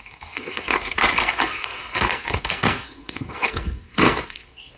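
Plastic VHS cassettes and clamshell cases being handled: a scatter of short clacks and knocks with rustling in between, the sharpest near the middle and about four seconds in.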